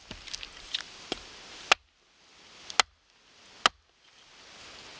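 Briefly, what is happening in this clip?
Small axe chopping into a green gray-birch crook set on a wooden stump block, cutting out a spoon blank.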